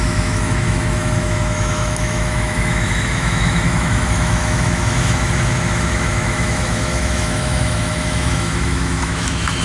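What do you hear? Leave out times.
Boom truck's engine running steadily under load while its knuckle-boom crane holds and swings a bundle of wood I-joists, with a steady whine above the low rumble.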